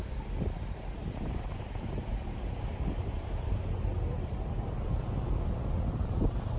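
Wind buffeting the camera's microphone: a loud, low rushing noise with irregular gusts.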